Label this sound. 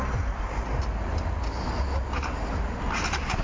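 motorcycle engine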